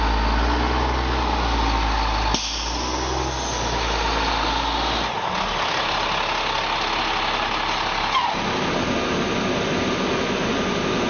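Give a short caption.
Diesel engine of a HIMARS rocket-launcher truck running as the truck moves slowly.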